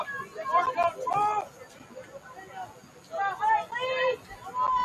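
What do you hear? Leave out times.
Voices shouting in short calls during a soccer match, several times with pauses between and too far off for words to be made out.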